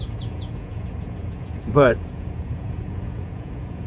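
A songbird singing a quick series of short, high, down-slurred notes, about seven a second, that stops under a second in. A steady low rumble runs underneath.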